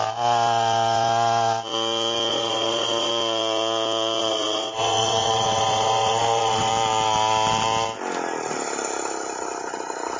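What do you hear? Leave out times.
Two-stroke chainsaw running at full throttle while ripping lengthwise through an Antipolo log to cut boards, with a high, steady engine note.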